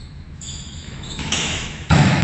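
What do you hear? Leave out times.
A volleyball being hit and bouncing on a hard court floor: irregular thuds and slaps.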